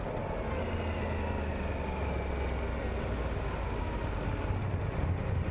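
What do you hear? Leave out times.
Motorcycle ride: engine and road noise.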